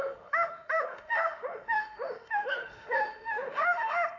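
Boar-hunting dog baying at wild boar in a pen: a rapid run of high yelping barks, about three a second, each rising and falling in pitch.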